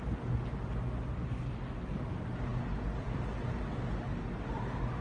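Large industrial exhaust fan running steadily: a low, even hum with the rush of air through the grille.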